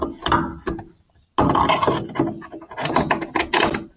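Electrode drawer of a Yellow Heat oil burner being pushed back into its metal housing by hand: irregular metallic scraping and clicking in several bursts, with a short pause about a second in.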